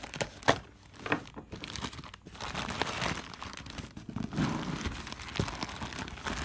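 A knife slitting packing tape and cardboard with a few sharp snaps, then black plastic wrapping crinkling continuously as a cardboard box is handled inside it.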